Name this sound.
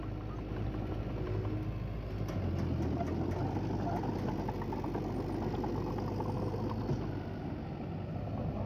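diesel engine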